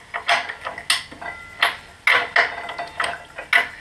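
Metal hand tools clinking against the motorcycle's front axle and fork hardware during a front wheel change: about seven sharp, irregularly spaced metallic clicks with a short ring.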